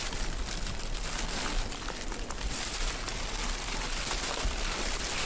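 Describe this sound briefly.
Leaves and twigs of low bilberry shrubs rustling and crackling irregularly as hands pick berries from them.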